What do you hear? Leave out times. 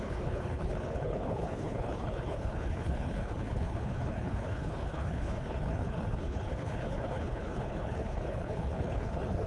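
2016 Yamaha YZF-R1M being ridden at road speed: a steady, loud rush of ride noise with the engine's note running underneath, swelling a few times.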